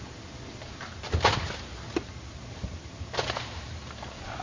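Snow being scraped off a camper's roof: two short scraping swishes about two seconds apart, with a few faint clicks.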